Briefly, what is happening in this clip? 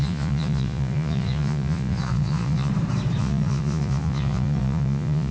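Graphite pencil rubbing and scratching on sketchbook paper while shading, over a steady low hum.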